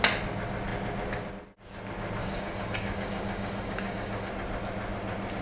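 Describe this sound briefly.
Steady low mechanical hum made of several even tones.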